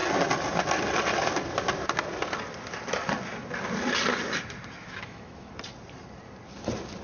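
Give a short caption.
Skateboard wheels rolling over rough pavement.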